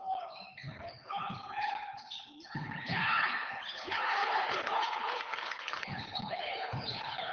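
Live basketball game sound in a gymnasium: sneakers squeaking in short high chirps on the hardwood court, the ball bouncing with low thuds, and voices of players and spectators echoing in the hall.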